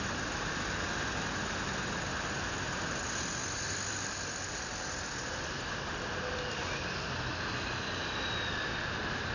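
Steady road traffic noise from a busy multi-lane city avenue: cars and a bus running by in a continuous, even din.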